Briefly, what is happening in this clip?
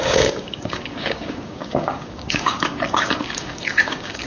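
A person eating close to the microphone: crisp bites and crunching into sauce-glazed Korean fried chicken, with chewing in between.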